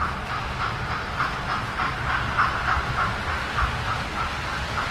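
Model steam locomotive and its coaches running on the layout track, with a steady rhythmic beat about four times a second over a light hiss.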